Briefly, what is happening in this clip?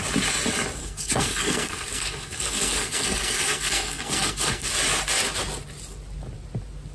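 A soft foam grout sponge soaked with dish soap squeezed and kneaded by hand in soapy water.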